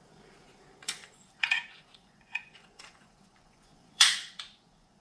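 Sharp metallic clicks and a clank from a hand wrench working the 10 mm cam chain tensioner bolt on a Honda CB550 engine. There are about five separate strikes, the loudest about four seconds in.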